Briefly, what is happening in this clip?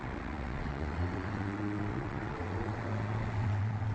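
Road traffic under an elevated roadway: a steady hiss of tyres and engines.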